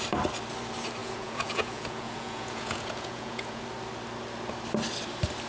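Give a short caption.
Scattered clicks and knocks of a steel piano hinge and hardware being handled on plywood over a steady low hum.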